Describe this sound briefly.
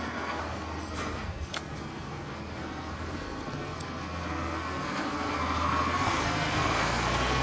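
Transit bus's Cummins ISC diesel engine running, its sound swelling and easing as the bus drives.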